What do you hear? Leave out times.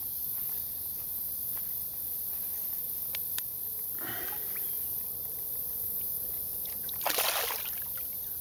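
Water sloshing and splashing as a caught largemouth bass is released from the hand.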